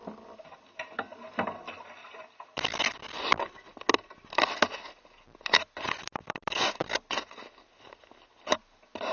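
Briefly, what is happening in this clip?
Irregular scraping, rubbing and sharp knocks close to the microphone as the camera on a scooter is handled and shifted.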